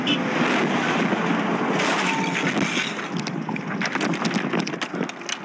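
Wind and road noise from a riding bicycle, then a crash as the bike goes down on the tarmac: a sudden burst of noise, followed by a run of clattering and scraping clicks near the end.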